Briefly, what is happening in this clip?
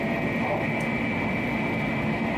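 THSR 700T high-speed train heard from inside the passenger cabin while running at speed: a steady rumble with a steady high whine on top.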